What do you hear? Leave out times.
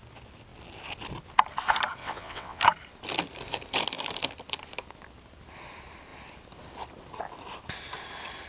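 Irregular rustling and clicking from a teddy bear hamster being handled and moved from a bed sheet into its cage.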